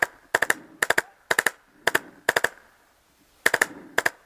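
Paintball marker firing rapid shots, mostly in quick pairs about half a second apart, with a pause of about a second past the middle.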